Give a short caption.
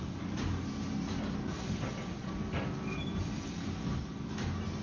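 Plastic thermoforming line running steadily: a constant machine hum.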